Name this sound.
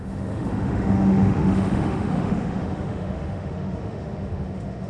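car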